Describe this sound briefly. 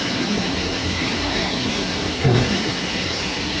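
Steady low hum of workshop background noise.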